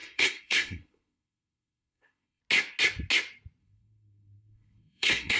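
Beatboxed snare drum sounds made with the mouth, put to a pattern: three short, sharp bursts in quick succession, repeated three times with pauses of about two seconds between the groups.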